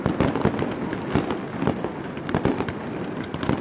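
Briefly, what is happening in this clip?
Fireworks display.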